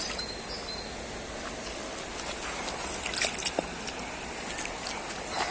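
Steady low rush of shallow river water flowing over a stony bed, with a few faint brief splashes at the water's edge.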